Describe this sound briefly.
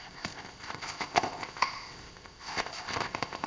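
Mostly near silence, with a few faint clicks and scrapes of fingers handling a small cardboard presentation box.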